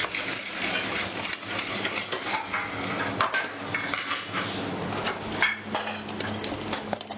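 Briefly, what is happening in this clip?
Metal spoon stirring rock-samphire risotto in a stainless steel saucepan, with many quick clinks and scrapes against the pan over a steady sizzle.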